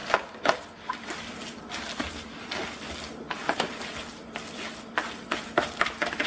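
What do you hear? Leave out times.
Hands kneading and squeezing a wet meatloaf mix of ground chicken, oatmeal and egg whites in a large bowl, making an irregular run of wet squelches and clicks. A steady low hum sits underneath.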